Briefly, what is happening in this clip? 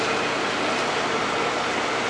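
Engine of a cruise ship under way, heard on board.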